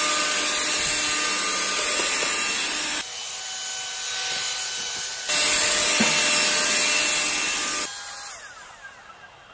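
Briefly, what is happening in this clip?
Electrolux Ergorapido cordless stick vacuum spinning up and running on carpet: a steady motor whine over a rushing hiss of air.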